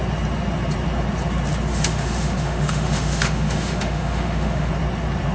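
Plastic packaging crinkling in the hands, with a few sharp crackles about halfway through, over a steady low hum.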